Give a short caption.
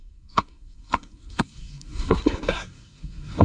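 A large knife chopping through sausage onto a wooden cutting board.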